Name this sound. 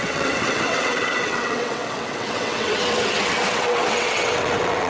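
train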